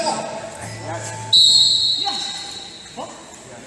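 A referee's whistle blown once, sudden and loud, about one and a half seconds in, fading over about a second in the large hall, with voices around it.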